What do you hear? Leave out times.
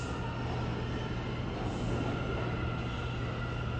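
New York City subway train running through the station, its wheels squealing on the rails in a steady high tone over a low hum.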